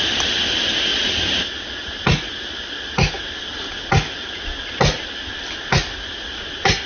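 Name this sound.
insects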